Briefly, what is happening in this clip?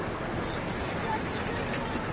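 Steady, even rushing background noise of the road-traffic kind, with a few faint brief tones over it and no clear speech.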